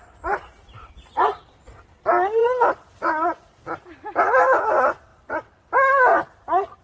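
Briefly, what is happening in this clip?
A dog barking repeatedly at a low tree branch it is jumping at and tugging.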